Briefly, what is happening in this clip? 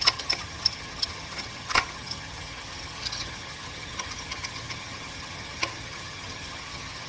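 Light, irregular metallic clicks and ticks of screws being tightened into a Hewlett-Packard oscilloscope's metal chassis, over a steady low hum.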